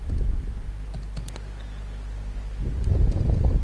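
Computer keyboard and mouse clicks as results are typed into a spreadsheet: a few sharp clicks, with dull low knocks on the desk, loudest near the end.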